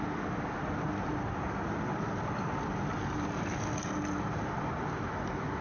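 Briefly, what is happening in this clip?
Steady hum of distant road traffic.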